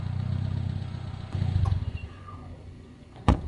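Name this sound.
luggage handling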